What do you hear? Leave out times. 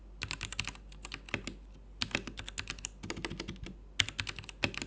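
Royal Kludge RK84 mechanical keyboard with tactile brown switches being typed on fast and without stopping. The key clacks come in a dense run, broken by a few brief pauses.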